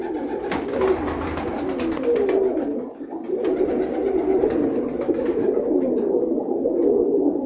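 A flock of Sisak tumbler pigeons cooing together, many overlapping low warbling coos. A quick run of sharp clicks sits over the cooing from about a half to two and a half seconds in.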